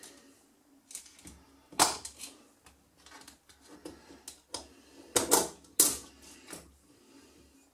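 Small screwdriver and the metal and plastic parts of an airsoft AK electric gun's gearbox clicking and knocking irregularly as the shell screws are undone and the gearbox half is lifted off. Sharper knocks come about one and a half seconds in and again around five seconds in.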